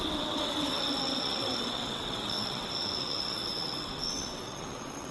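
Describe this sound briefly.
Stockholm metro train pulling in and slowing along the platform.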